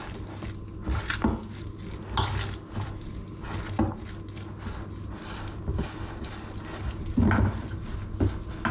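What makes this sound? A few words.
spoon and bowl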